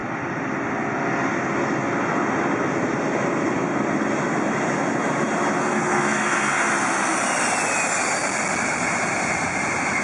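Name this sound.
jet engine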